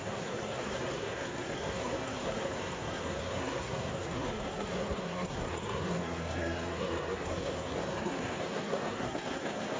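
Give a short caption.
Kubota DC-105X rice combine harvester running steadily under load, its diesel engine and cutting and threshing machinery working as it harvests standing rice.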